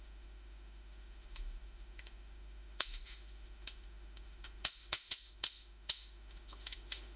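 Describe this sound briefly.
Metal clicks of TCH 842 rigid handcuffs being worked by hand, the swinging cuff arm ratcheting closed and being opened. The clicks come in scattered groups.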